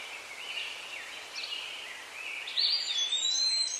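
Birds singing: short chirps and whistled notes over a faint steady hiss, with a louder run of high whistles about three seconds in.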